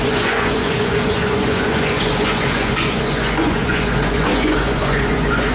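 Water trickling and dripping off the top of a server rack cabinet into the metal tray beneath, with a few small splashes, over a steady hum.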